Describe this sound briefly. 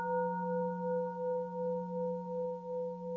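A Buddhist bowl bell ringing on after a single strike: several steady bell tones hum together, the higher ones fading out.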